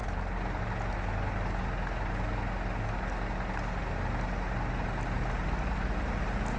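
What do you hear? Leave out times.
Steady background hum with an even hiss over it, and a few faint light ticks.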